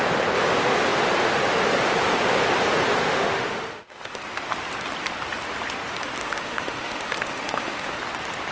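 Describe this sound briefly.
Rushing river water running over rocks, in a string of separate recordings joined by brief fades. Three stretches of loud steady rushing alternate with quieter stretches of softer water noise that carry scattered light ticks.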